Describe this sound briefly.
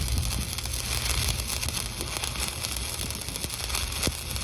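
Stick-welding arc crackling and sizzling steadily as a welding rod burns against steel pipe.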